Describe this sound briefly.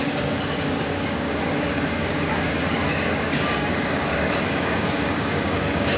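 Caterpillar 395F crawler excavator on the move: its diesel engine drones steadily under the rattle and squeal of its steel track links.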